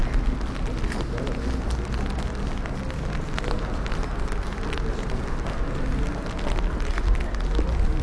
Stari trg, Ljubljana - raindrops on umbrella, walking downtown streets in Ljubljana
Ljubljana, Slovenia, 4 March 2015, ~18:00